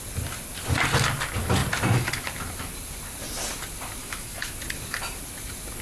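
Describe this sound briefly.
Catit Play Circuit plastic track toy rattling and clattering as a kitten bats at it.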